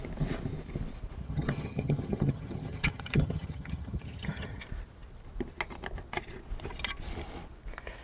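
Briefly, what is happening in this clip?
Irregular small clicks and taps of wire terminals being seated into a plastic 30-amp RV plug housing by hand, over soft handling noise.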